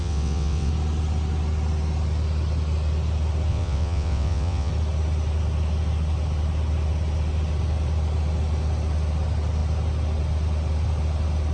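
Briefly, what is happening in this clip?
Cessna 150's four-cylinder Continental O-200 engine and propeller droning steadily, a loud low hum heard from inside the cabin.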